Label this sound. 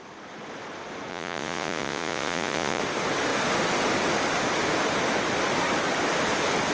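rushing water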